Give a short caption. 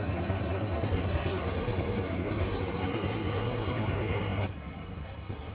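HGMU-30 diesel-electric locomotive running close by, a loud steady deep engine drone with dense clatter.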